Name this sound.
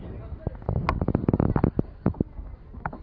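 knocks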